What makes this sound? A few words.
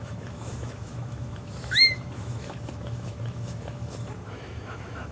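puppy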